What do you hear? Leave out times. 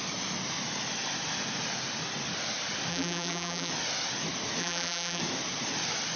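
Jet of water from a Kranzle K7 pressure washer blasting against a car's front bumper and bonnet, a steady loud hiss of spray and splashing.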